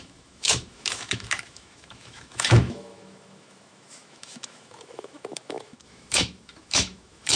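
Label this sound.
slime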